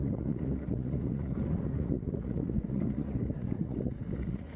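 Wind buffeting the microphone over the rumble and rattle of a mountain bike rolling down a dirt trail at speed.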